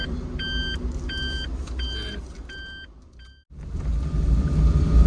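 Vehicle reversing alarm beeping steadily, one beep about every three-quarters of a second, fading over the first three and a half seconds. Then an abrupt cut to the low rumble of a car driving.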